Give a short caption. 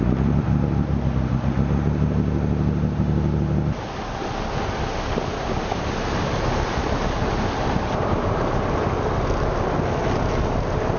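Heavy diesel engines of a Stryker armoured vehicle and bridge-erection boats running at a floating bridge.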